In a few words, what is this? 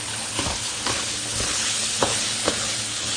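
frying food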